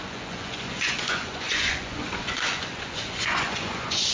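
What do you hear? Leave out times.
Cards being drawn from a fanned deck and laid down on a cloth mat.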